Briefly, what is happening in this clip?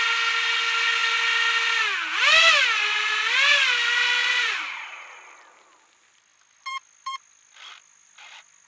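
Twin Racerstar 2205 2300kv brushless motors on an FPV RC boat spinning its propellers up abruptly to a loud, steady high whine.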